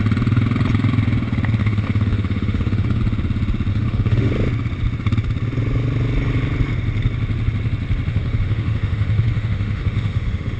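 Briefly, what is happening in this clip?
Quad bike (ATV) engine running steadily at low speed while the bike is ridden over a dirt track, with mild surges as the throttle changes.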